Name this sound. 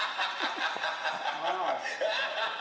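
laughter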